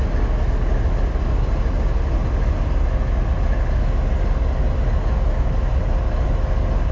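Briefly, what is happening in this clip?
GE ES44DC diesel-electric locomotive's GEVO V12 engine running with the locomotive standing still, heard up close: a loud, steady, deep drone that does not change.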